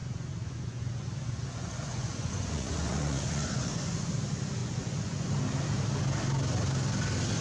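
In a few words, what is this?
vehicle engine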